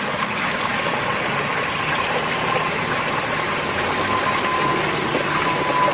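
Steady running water of a garden koi pond's water feature, trickling and splashing without a break, with a thin steady tone that grows clearer near the end.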